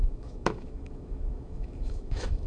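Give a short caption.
Soft rustling and scattered light clicks of a compost and cow-manure mix being handled from a plastic bucket and sprinkled onto potting soil strewn with dry leaves.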